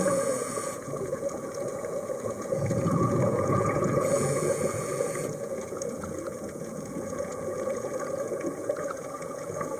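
A scuba diver's regulator breathing, heard underwater. A hiss on each inhalation comes near the start and again about halfway through, each following a surge of bubbling rumble from the exhalation. The sound settles to a steadier, quieter bubbling in the second half.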